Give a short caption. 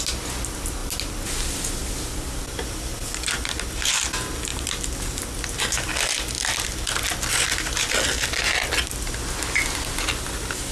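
Candy packaging being handled and opened close to the microphone.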